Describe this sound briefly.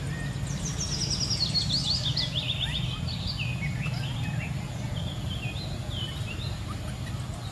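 Outdoor ambience of many birds chirping and calling, with short chirps and fast trills coming and going over a steady low rumble.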